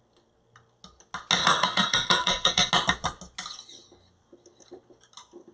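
A quick run of sharp metallic clicks and knocks, about ten a second for roughly two seconds, as the stand mixer's beater and stainless steel bowl are worked loose and taken off, then a few faint ticks.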